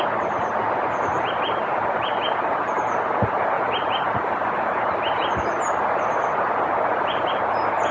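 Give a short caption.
Small birds chirping in short repeated high calls over a steady rushing background noise.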